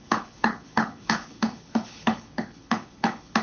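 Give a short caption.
Tok sen mallet therapy.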